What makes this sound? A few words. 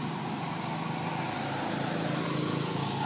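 vehicle engine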